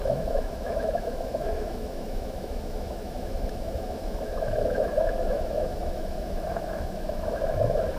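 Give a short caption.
Muffled underwater ambience picked up by a submerged camera: a steady low hiss with a few soft, irregular swells of water noise.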